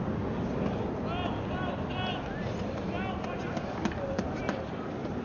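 Short distant shouts from rugby players calling on the pitch, over steady outdoor background noise, with three sharp clicks about three and a half to four and a half seconds in.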